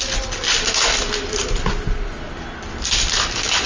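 Plastic trading-card pack wrapper crinkling as it is torn open and crumpled, in two bursts about two seconds apart.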